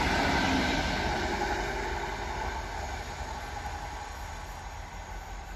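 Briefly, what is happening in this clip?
PKP Intercity ED250 Pendolino high-speed electric train passing at speed.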